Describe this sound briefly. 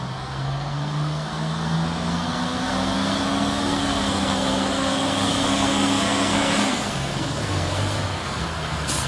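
Fire trucks' diesel engines running at the roadside.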